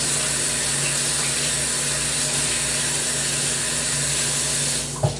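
Kitchen sink faucet running in a steady stream, shut off about four and a half seconds in, with a brief knock just after.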